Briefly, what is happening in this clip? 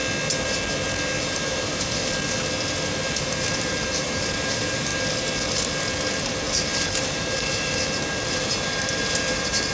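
Jet airliner's engines at takeoff power, heard from inside the cabin: a steady, dense rumble with a constant whine over it, through the takeoff roll and lift-off. Three short sharp clicks stand out.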